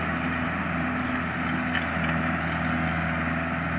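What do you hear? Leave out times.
Tractor's diesel engine running steadily as it pulls a stubble shaver through sugarcane stubble.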